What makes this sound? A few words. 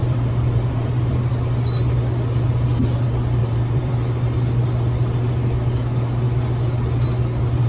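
stud finder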